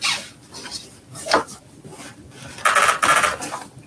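Handling noises of packaging on a bike frame being worked loose: a few short rustles and clicks, then a louder crinkling rustle about three seconds in.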